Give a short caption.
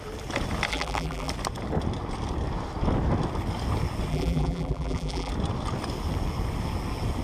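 Wind buffeting a helmet-mounted GoPro's microphone over the rumble and rattle of a Specialized Status 160 mountain bike riding fast down a rocky downhill trail.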